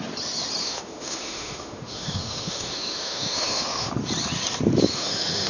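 Axial SCX24 micro RC crawler's small electric motor and gears whining in three stretches with short breaks as it drives over dirt, the pitch wavering with the throttle.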